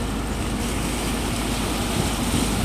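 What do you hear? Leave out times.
Excavator diesel engine running steadily.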